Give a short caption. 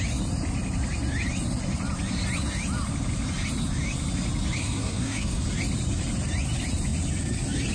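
Insects chirping outdoors: a stream of short repeated chirps and a high pulsing trill over a low, steady background rumble.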